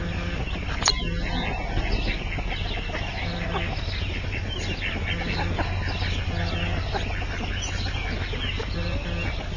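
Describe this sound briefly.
Silkie chickens clucking softly now and then.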